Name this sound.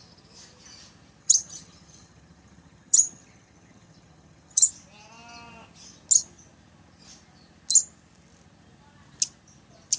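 flowerpecker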